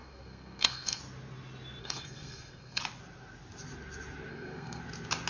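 Small pair of scissors snipping into folded paper: a handful of short, crisp snips, two close together about half a second in, two single ones after that, and another pair near the end.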